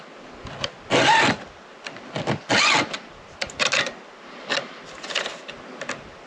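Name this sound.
chainsaw file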